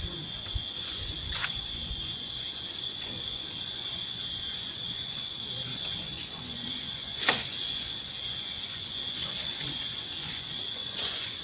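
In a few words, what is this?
insect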